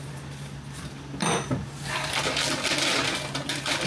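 A sharp click about one and a half seconds in, then faint light clinks and rattles of small hard objects over a low steady hum.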